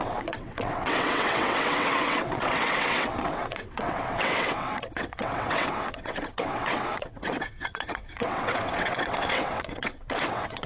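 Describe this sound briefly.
A large drill bit cutting into a steel block on a Millrite milling machine: the motor and spindle running, with rapid irregular clicking from the bit in the cut and a thin whine at times.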